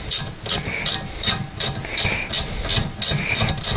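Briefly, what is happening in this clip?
Socket ratchet clicking in long, even runs as the brake caliper's guide-pin bolts are run in.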